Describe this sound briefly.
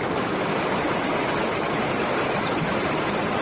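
Mountain creek water running steadily over rocks into a pool: an even, unbroken rushing.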